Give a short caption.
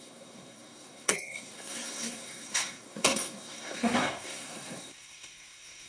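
Glass beaker clinking and knocking as it is handled.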